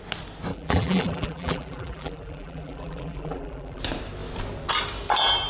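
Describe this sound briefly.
Irregular knocks, thuds and scraping from a large cardboard box being handled on a glass-topped table while its plastic packing straps are cut.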